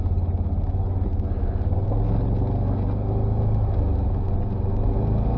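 Side-by-side UTV's engine running steadily as it drives along a rough dirt trail, a loud, even low drone.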